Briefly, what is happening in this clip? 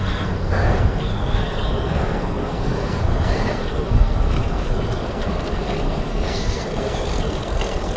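Wind buffeting the action camera's microphone as a road bike rolls steadily along a paved street: a continuous, gusty rush, heaviest in the low end.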